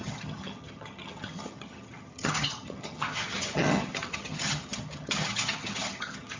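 Close-miked eating sounds: chewing pasta, with scattered clicks and a few louder clatters and rustles from a fork and a foil tray. Near the end a pizza slice is pulled up off the pie.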